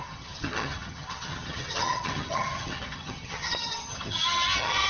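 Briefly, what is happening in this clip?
Goats bleating: a string of short bleats.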